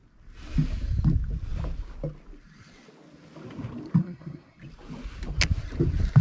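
Water lapping against a small boat's hull in two surges, with wind on the microphone and a sharp click a little after halfway.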